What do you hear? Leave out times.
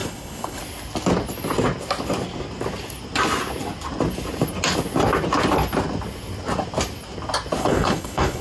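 Plastic headlight assembly being handled and slid into place in a car's front end: irregular knocks, clicks and scraping of plastic on plastic.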